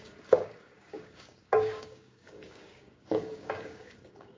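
Wooden spoon stirring chicken pieces and chopped tomatoes in a metal pan, knocking against the pan about six times. A short ringing tone follows each knock.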